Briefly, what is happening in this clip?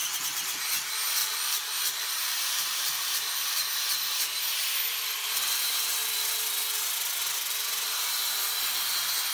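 Angle grinder running against a cast copper bar, grinding and cleaning its surface with a steady high whir.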